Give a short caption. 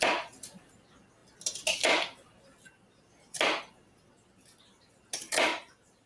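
Kitchen knife cutting through celery stalks onto a cutting board.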